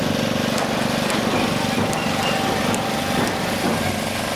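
Small engine running steadily, a petrol generator of the kind carried on a neputa float to power its lights.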